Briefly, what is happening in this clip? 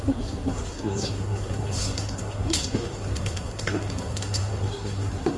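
Small birds bathing in a rain puddle: scattered short high chirps and light splashes, with a few sharper clicks, over a steady low hum.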